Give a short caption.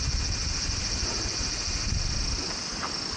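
Insects trilling in a steady, high, shrill chorus with a fast pulse.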